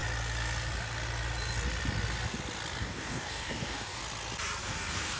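Tractor diesel engine working under load as it pulls a disc harrow through a soft field, a steady low rumble that eases about halfway through.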